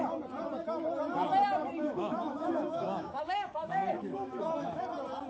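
Several men's voices talking and shouting over one another in a chaotic scuffle, with no single clear voice standing out.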